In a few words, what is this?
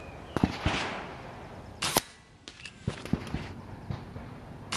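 air rifle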